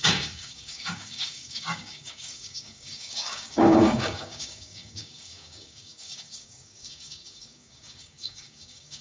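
Butter and oil sizzling and crackling in a nonstick pan as spoonfuls of cauliflower fritter batter are dropped in from a metal spoon. There is one louder scrape or thump about four seconds in, and the crackling thins out in the second half.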